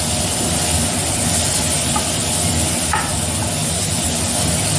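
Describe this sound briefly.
Chopped onion, tomato and ginger sizzling as they sauté in oil in a nonstick frying pan, stirred with a wooden spatula that knocks against the pan a few times.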